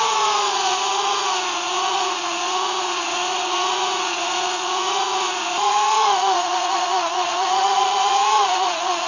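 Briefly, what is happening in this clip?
High-speed die grinder whining as its bit grinds away the inner lip of a rubber motorcycle intake hose; the pitch sags and wavers while it cuts.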